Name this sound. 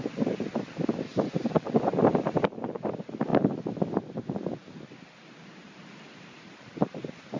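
wind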